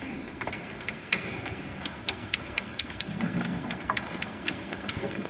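Scattered light clicks and knocks, irregular and several a second, from acoustic guitars and gear being picked up, handled and set down.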